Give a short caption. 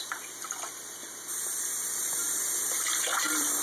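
A thin stream of tap water runs into a glass bowl of water in a stainless steel sink.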